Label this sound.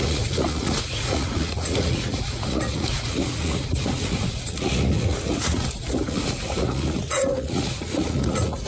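milking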